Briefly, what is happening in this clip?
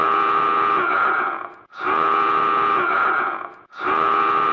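A looped vocal groan.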